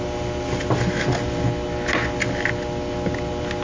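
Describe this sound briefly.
Plastic windshield cowl panel of a BMW E36 M3 being pressed and handled by hand while a fastener is worked into place, giving scattered light clicks and knocks.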